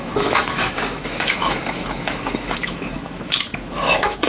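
Close-miked eating sounds: moist chewing of fried rice with scattered small mouth clicks, and a louder burst near the end as a spoonful goes into the mouth.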